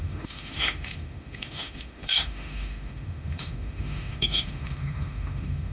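Knife and fork on a china plate cutting into a crisp-edged baked pasta dish: a few short crunches and scrapes, with one sharp clink of metal on porcelain about three and a half seconds in and a few lighter clinks just after.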